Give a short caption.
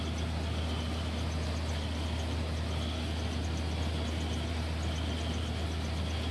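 Old family-size rice milling machine running under load, milling rice.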